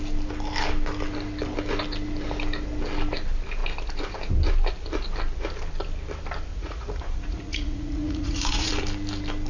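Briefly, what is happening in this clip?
Close-up eating sounds of a person biting into and chewing battered cod bites: crisp batter crunching and mouth sounds.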